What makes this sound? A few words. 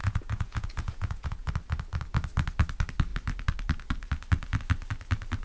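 tapping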